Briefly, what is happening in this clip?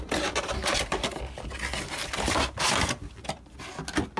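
A cardboard trading-card box being opened and handled.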